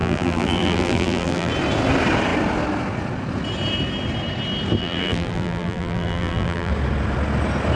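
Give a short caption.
Highway traffic passing close by: loaded diesel trucks, a tipper and a tanker, with motorcycles and a car. Engine drone and tyre noise swell and fade as each vehicle goes past.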